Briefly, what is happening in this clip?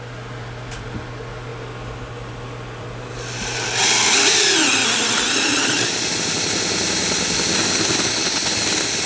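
A drill with a spade bit boring through the finished wall.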